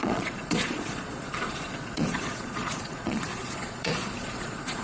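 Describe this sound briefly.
Wooden spatula stirring penne through a thick cream sauce in a speckled nonstick pot: wet squelching and sloshing.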